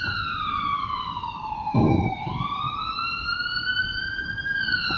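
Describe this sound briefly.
Recorded emergency-vehicle siren wailing through a laptop speaker.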